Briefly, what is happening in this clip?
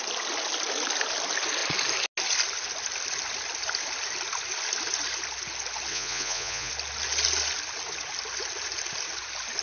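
River water flowing in a steady rush, churning against the bank where the current turns sideways.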